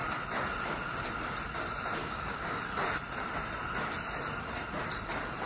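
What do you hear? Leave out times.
R179 subway train rolling slowly along elevated track: a steady rumble of wheels on rail with a steady high whine, and a few clicks as the wheels cross rail joints.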